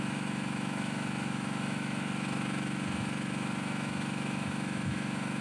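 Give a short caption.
Small engine-driven water pump running steadily at an even pitch, drawing water from a bored well to clean it out.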